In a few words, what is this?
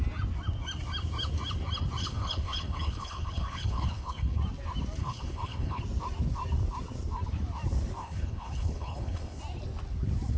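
honking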